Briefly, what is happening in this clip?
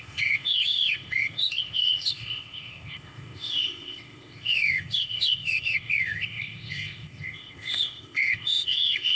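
Oriental magpie-robin singing: loud, varied whistled phrases of quick rising and falling notes, delivered in bursts with short pauses between them.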